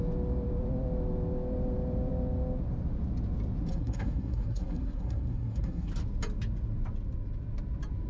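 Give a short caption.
Ford Ranger Raptor's V6 engine running under load inside the cabin.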